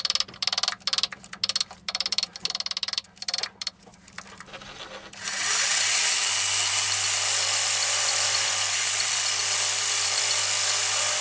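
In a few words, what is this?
metal lathe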